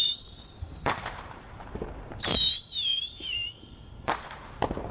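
Small consumer fireworks (bottle rockets) going off. Two loud sharp bangs, one right at the start and one about two and a half seconds in, are each followed by a high whistle of about a second that falls in pitch. Three weaker pops come in between and near the end.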